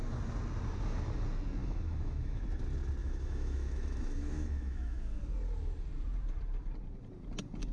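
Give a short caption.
Rotax Max 125cc two-stroke kart engine, heard onboard, with a low rumble underneath.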